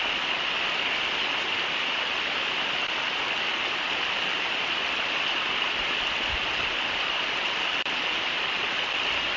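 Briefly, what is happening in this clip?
A fast, shallow river rushing over rocky riffles, heard as a steady, even hiss.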